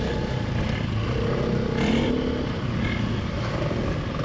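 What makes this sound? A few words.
motorcycle engine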